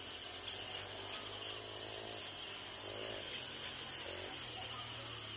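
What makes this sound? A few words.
insects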